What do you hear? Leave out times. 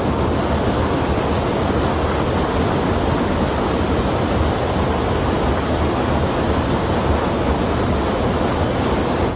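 Small mountain stream cascading over boulders.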